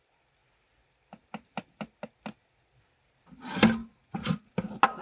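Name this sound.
ladle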